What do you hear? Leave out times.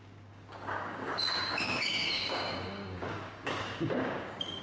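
Table tennis doubles rally: the ball clicking sharply off rackets and table several times, with short high squeaks of shoes on the wooden hall floor, echoing in the hall.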